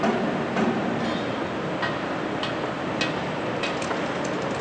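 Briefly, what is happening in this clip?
Construction site din: a steady noisy rumble.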